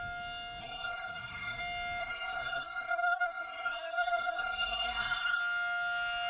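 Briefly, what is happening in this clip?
Federal Signal 2001-SRN rotating outdoor warning siren sounding a steady full-alert tone, one unwavering pitch that swells and eases as the horn turns. Wind buffets the microphone underneath.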